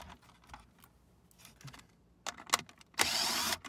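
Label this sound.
cordless drill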